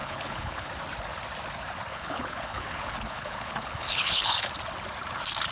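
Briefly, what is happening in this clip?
Muddy ditch water rushing steadily through a freshly unclogged concrete culvert pipe and down the ditch.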